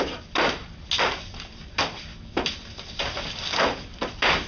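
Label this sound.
knocks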